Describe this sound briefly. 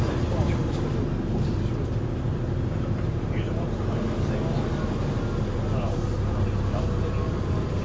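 The Cummins diesel engine of a Volvo Olympian double-decker bus, heard from the upper deck as the bus moves, running with a steady low drone.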